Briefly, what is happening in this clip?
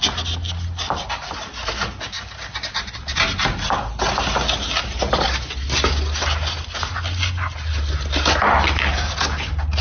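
Craft knife cutting and scraping along the seam of a molded cardboard egg tray: a run of short scratchy strokes.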